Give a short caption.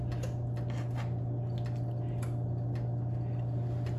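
Steady low hum with faint, scattered small clicks and ticks.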